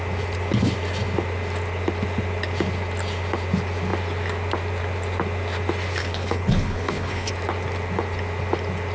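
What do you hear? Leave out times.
Wooden chopsticks clicking and knocking against a ceramic bowl as food is picked up and eaten, in irregular sharp clicks, a few of them louder. A steady low hum runs underneath.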